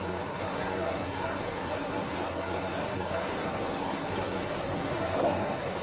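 Steady hum of an electric kitchen fan running, a low even drone with a hiss over it. Near the end comes a short clatter as the tray is handled at the oven.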